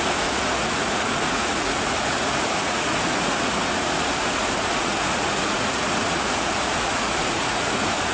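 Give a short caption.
Steady rush of a river flowing over rocks.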